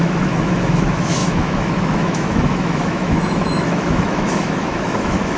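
Steady rushing background noise with a low, even hum underneath.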